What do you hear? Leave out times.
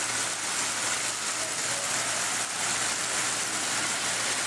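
Heavy hail pelting down: a loud, dense, continuous clatter of countless hailstones striking the surfaces around.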